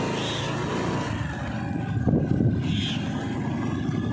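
Two-wheeler engine running while riding, with wind buffeting the phone's microphone; the wind rumble grows heavier from about two seconds in and covers the engine.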